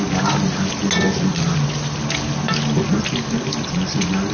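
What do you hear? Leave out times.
Gourd and brinjal sizzling in oil in a pot while a wooden spoon stirs them. The spoon knocks against the pot now and then.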